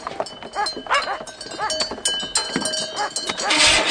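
A sheep flock calling in a milking pen: short bleats one after another, with faint steady ringing tones behind them. Near the end comes a short, loud rush of noise.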